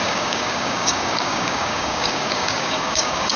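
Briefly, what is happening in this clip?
Scattered light clicks and taps of two pocket multi-tools, a Ruike LD43 and a Victorinox Swiss Army knife, being handled and knocked against each other.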